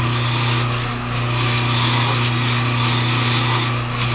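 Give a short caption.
Delta wood lathe running with a steady hum while a hand-held turning tool cuts a spinning wooden file-handle blank, giving a continuous scraping hiss of shavings coming off.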